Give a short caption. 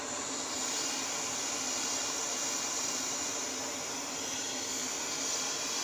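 Handheld butane torch burning steadily with a hissing rush of flame, heating a copper tube joint until it glows red, ready for soldering.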